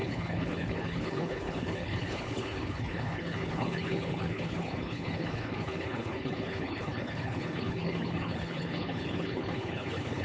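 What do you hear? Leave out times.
Avro RJ100's Honeywell LF507 turbofans at taxi power, heard inside the cabin as steady engine noise.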